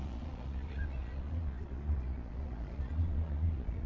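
A car driving past on a city street, over the chatter of people and a steady low rumble.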